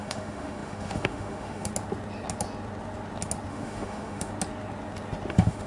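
Light, irregular clicks, often in pairs, from a metal crochet hook and fingers working fine thread, with a heavier low thump near the end as the hands move.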